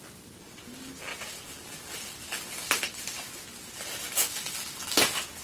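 Plastic wrapping and paper rustling and crinkling as items are handled, with a few sharper crackles, the loudest about four and a half seconds in.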